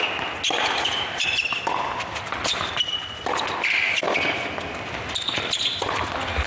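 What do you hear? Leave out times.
Tennis rally on an indoor hard court: a string of sharp racket hits and ball bounces, with short squeaks of shoes on the court in between.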